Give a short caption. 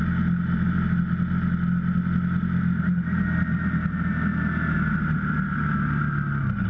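KTM 125 Duke's single-cylinder four-stroke engine running at a steady cruise.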